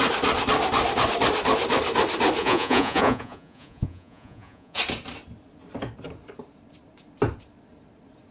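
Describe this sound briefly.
Hand woodworking: scattered knocks and rubbing on wood, two sharp clicks.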